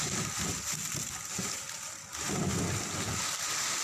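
Dry bamboo branches and leaves rustling and crackling as they are handled and pulled apart by hand, louder for a moment about two and a half seconds in.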